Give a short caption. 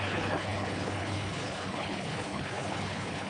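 Harbor power station's Caterpillar diesel generator sets running with a steady, loud low hum under a wash of noise.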